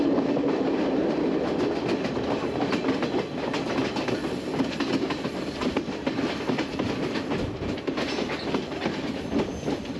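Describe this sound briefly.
Passenger train running along the track, its wheels clattering steadily over the rails.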